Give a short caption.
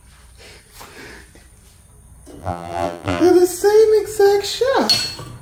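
A person's voice, vocalizing without clear words in two spells, with a few short clicks of hand tools being handled.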